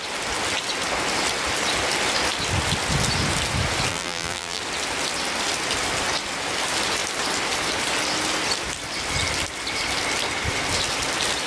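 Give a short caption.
Steady rain falling, a dense patter of raindrops.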